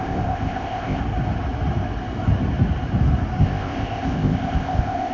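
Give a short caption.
Running noise heard from inside a Tozai Line rapid train carriage at speed: a steady low rumble of wheels on rail, with a faint steady whine running through it.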